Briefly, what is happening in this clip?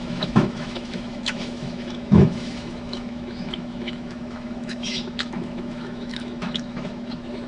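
Close-up chewing and crunching of crispy breadcrumbed fried food.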